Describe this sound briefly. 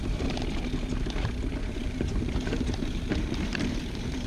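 Mountain bike descending leaf-covered dirt singletrack: wind rushing over the camera microphone, tyres rolling over leaves, dirt and roots, and the bike clattering over bumps.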